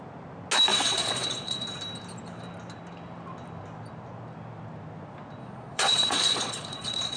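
Disc golf putter striking the hanging chains of a basket twice, about five seconds apart. Each hit is a sudden metallic crash of jangling chains that rings out and fades over a second or so.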